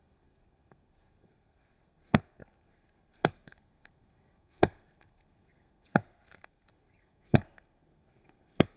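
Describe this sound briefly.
An axe chopping into a log.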